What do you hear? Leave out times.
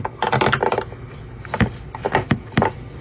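Half-inch ratcheting wrench clicking as it backs a nut off a toilet's floor bolt.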